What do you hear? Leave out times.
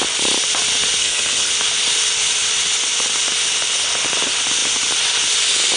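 Heat gun blowing hot air with a steady hissing rush and a faint whine, softening clear grip tape.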